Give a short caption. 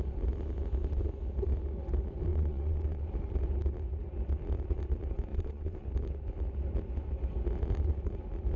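Wind rushing over the microphone of a camera on a racing bicycle at speed: a steady low rumble, with scattered faint clicks.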